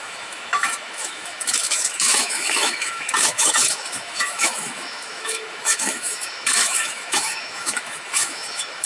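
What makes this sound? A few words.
handling noise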